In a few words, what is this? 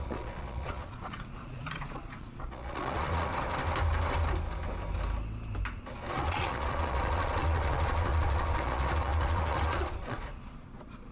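sewing machine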